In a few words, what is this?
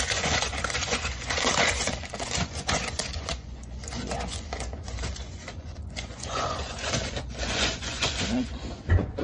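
aluminium foil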